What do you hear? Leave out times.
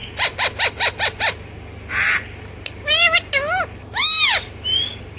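Rose-ringed parakeet calling in a run of separate calls.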